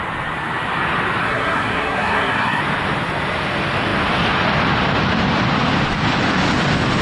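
Airbus A380-861 rolling out on the runway just after touchdown, the rumble of its four Engine Alliance GP7270 turbofans growing louder as it passes close by. Loudest in the second half, it eases off a little near the end.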